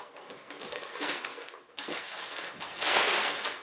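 Cardboard snack box being opened and a plastic wrapper pulled out and crinkled, with the loudest burst of crinkling about three seconds in.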